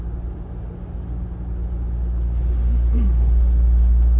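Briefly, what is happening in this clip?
Onboard running sound of a Hankyu 9000 series electric train with Toshiba IGBT inverter control pulling away from a station.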